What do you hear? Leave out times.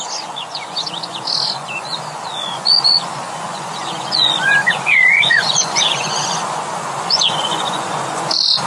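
Several songbirds singing: varied chirps, whistled pitch glides and fast trills, over a steady background hiss.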